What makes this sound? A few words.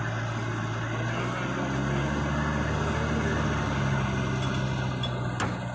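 tractor engine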